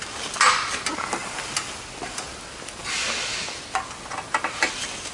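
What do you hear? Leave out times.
Small plastic caps snapping into the tops of a conveyor's steel leg tubes: a few sharp clicks.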